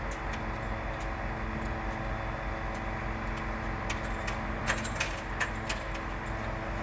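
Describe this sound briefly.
Aerial-platform fire truck's engine and hydraulic system running steadily while the boom moves the basket, a steady hum with several held tones that grows somewhat louder along the way.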